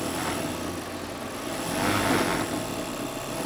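Juki MO-3616 industrial overlock (serger) sewing machine running steadily while stitching fabric, stopping shortly before the end.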